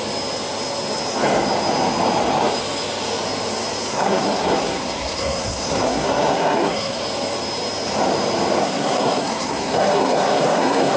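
Philips XD3110/09 bagged canister vacuum cleaner running at its highest power setting, its floor nozzle pushed back and forth over a rug. The steady motor and airflow noise swells about every two seconds with each stroke of the nozzle.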